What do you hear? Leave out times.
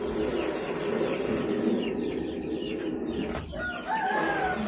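Chickens clucking.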